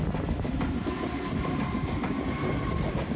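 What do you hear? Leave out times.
A Sydney Trains Waratah (A-set) electric train pulling away from the platform. A heavy low rumble is broken by clicking wheels over rail joints.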